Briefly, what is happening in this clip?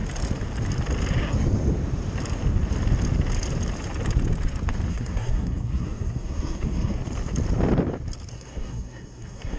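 Mountain bike riding fast down a rocky, loose-stone trail: tyres crunching over gravel and the bike rattling over bumps, under a steady low rumble of wind on the camera microphone.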